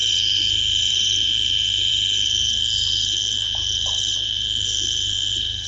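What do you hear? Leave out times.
Night chorus of frogs and insects at a waterhole.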